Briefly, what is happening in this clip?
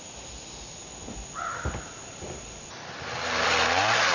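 Hammer blows on wooden window framing: scattered single knocks.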